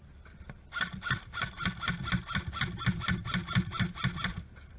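Airsoft rifle firing a rapid string of about fifteen shots, roughly four a second, starting about a second in and stopping near the end.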